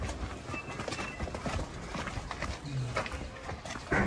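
Soft footsteps on a dirt lane with faint scattered taps. Near the end, loud rapid knocking on a sheet-metal gate starts, about four or five knocks a second.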